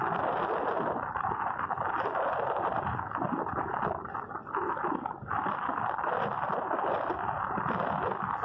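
Steady rushing noise from travelling along a road: wind buffeting the microphone, with a low rumble underneath. It dips briefly about three and a half to four and a half seconds in.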